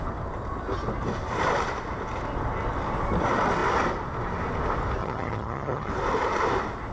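Old roof shingles being pried up and torn off the roof deck: scraping, rustling bursts about every two to three seconds over a steady low rumble.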